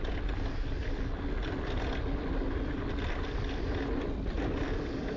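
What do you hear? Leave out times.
Mountain bike ridden on a dirt trail, heard from a helmet-mounted camera: tyre noise and frame rattle with a few knocks over bumps, and wind rumbling on the microphone.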